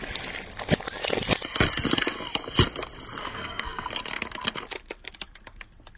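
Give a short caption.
Plastic bottles packed with water beads crackling and cracking as a car tyre rolls over and crushes them. The crushing comes in several separate runs, with quieter gaps between them.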